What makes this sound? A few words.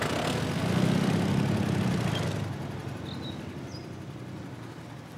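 generator engine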